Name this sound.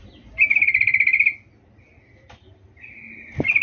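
bulbul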